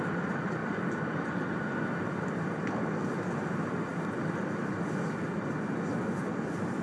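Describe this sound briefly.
200 Series Shinkansen running at speed, heard inside the passenger car as a steady, even rumble.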